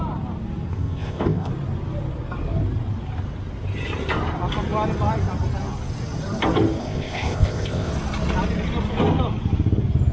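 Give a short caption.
Low steady rumble of street traffic and vehicle engines, with scattered voices and a few sharp knocks as scrap plywood and lumber boards are handled.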